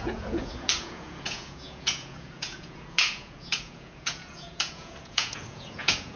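A small hand hoe chopping and scraping into garden soil in quick, regular strokes, a little under two a second.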